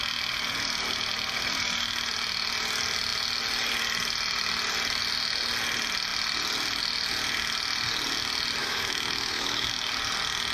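Cordless power tool running without a break, turning the forcing screw of a harmonic balancer puller to draw the balancer off the engine's crankshaft.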